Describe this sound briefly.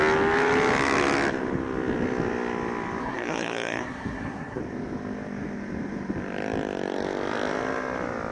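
Honda Sonic 125 motorcycle with a swapped-in 150 cc single-cylinder engine, ridden hard on a track. The engine note climbs steeply in pitch and drops back at gear changes, in three loud surges with quieter running between them.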